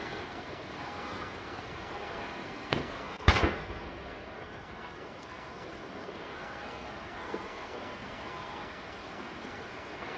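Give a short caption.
Steady noise at a large warehouse fire with fire engines, with faint short beeps at several pitches.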